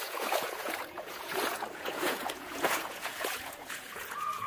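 Bare feet splashing through ankle-deep water covering wooden boardwalk planks, a steady run of splashing steps.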